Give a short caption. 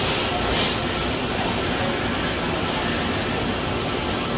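Brother TC-22B drilling and tapping center running: a steady mechanical hum with a few held tones, broken now and then by short bursts of hissing.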